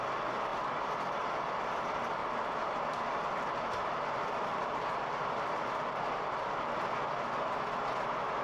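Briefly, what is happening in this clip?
Värnamo horizontal milling machine running, its motor and gearbox turning with the table power feed engaged, giving a loud, steady mechanical noise.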